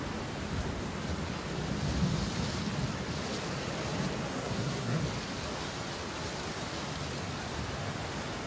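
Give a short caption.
Steady rain falling through a thunderstorm, with thunder rumbling low several times.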